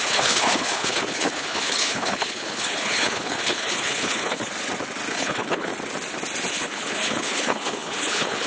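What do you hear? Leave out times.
Steady outdoor vehicle engine noise with a rough hiss and no single engine standing out.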